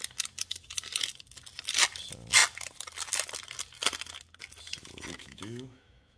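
Foil wrapper of a Pokémon card booster pack being torn open and the cards slid out, a dense run of sharp crinkles and tearing crackles that stops about five and a half seconds in.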